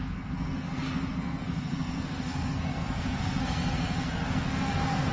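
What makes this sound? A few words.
diesel locomotive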